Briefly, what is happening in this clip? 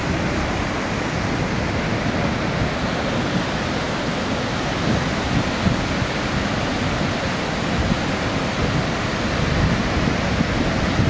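Fast, swollen flash-flood river.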